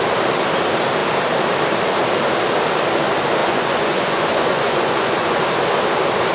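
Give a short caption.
Steady, even rushing noise with no separate events in it.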